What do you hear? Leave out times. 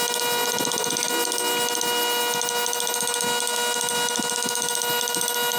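Hand saw cutting into a hardwood block with quick, short strokes.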